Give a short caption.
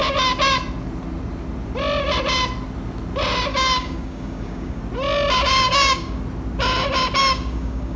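Young keel-billed toucan calling over and over.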